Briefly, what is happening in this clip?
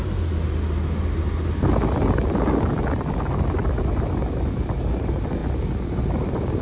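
Porsche's engine and road noise heard inside the cabin while driving.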